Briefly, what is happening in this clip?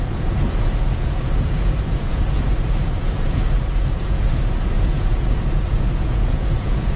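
Steady in-cabin road noise of a Tesla electric car travelling on a wet road in heavy rain.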